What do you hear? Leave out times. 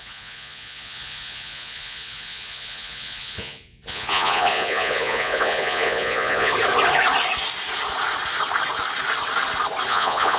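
Handheld angle grinder cutting into a steel exhaust pipe, a loud, high hiss.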